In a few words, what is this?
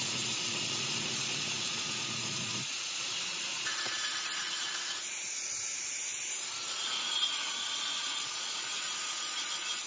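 angle grinder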